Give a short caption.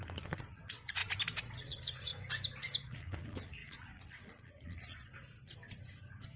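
Caged male kolibri ninja (purple-throated sunbird) singing: a fast, varied run of high chirps, trills and short whistles in quick bursts.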